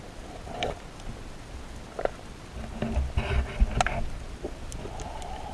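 Scattered muffled clicks and knocks, with a low rumbling stretch about three to four seconds in, from a camera being handled and bumped while submerged in an aquarium.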